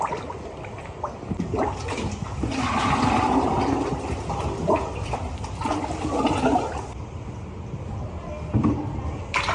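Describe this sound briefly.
Liquid clay slip poured from a bucket into plaster moulds, over a steady low hum.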